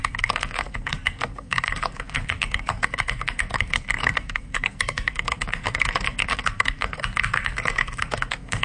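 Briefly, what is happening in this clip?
Continuous typing on a FancyAlice 66 mechanical keyboard with a stacked acrylic case, lightly lubed JWK Epsilon linear switches and dye-sub PBT KCA-profile keycaps: a fast, steady run of key clacks with only brief pauses.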